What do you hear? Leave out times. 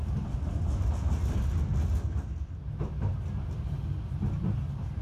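Interior running noise of a Fukui Railway F1000 low-floor tram: a steady low rumble with a few sharp clicks from the track.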